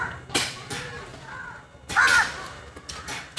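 A crow cawing: two clear caws, one at the start and one about two seconds in, with fainter calls between them.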